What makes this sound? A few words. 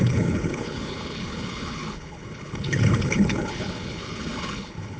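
scuba bubbles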